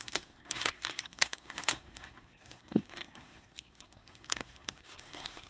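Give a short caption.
Footsteps through forest undergrowth, with dry twigs and branches crackling and snapping underfoot and brush rustling.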